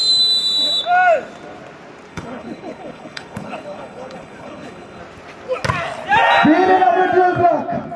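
A referee's whistle blows once for about a second, then a volleyball is struck a couple of times in play. From about five and a half seconds in, players and spectators shout loudly.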